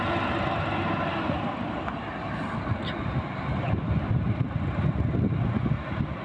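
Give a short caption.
Doosan excavator's diesel engine running with a steady whine over a low rumble.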